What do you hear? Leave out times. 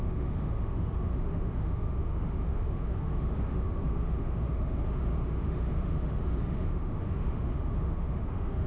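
Car driving at a steady speed, heard from inside the cabin: an even, unchanging rumble of engine and tyres on the road.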